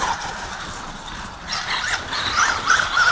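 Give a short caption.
Traxxas Bandit RC buggy with a brushless VXL-3s system driving over rough ground.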